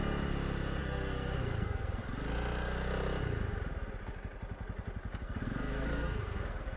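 Honda CRF300 Rally's single-cylinder four-stroke engine as the bike slows down. The engine note drops in two steps, about one and a half and three seconds in, then runs at low revs with an even, slow pulse as the bike rolls up to a stop.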